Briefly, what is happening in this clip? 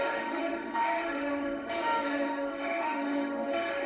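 Swinging church bells of a four-bell parish peal ringing together in a continuous full peal, their strikes falling irregularly and overlapping over a sustained ringing hum.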